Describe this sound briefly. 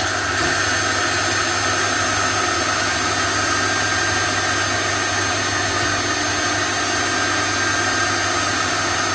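Steady hiss with a faint hum, unchanging: background machine noise.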